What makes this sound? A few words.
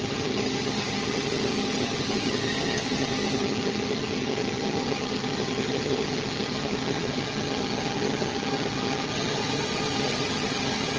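transporter engine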